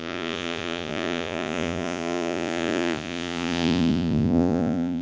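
Rally car engine at high revs, with its note shifting in pitch as the car comes down the lane and passes close by. It is loudest as it goes past about four seconds in, then settles to a lower, steadier note.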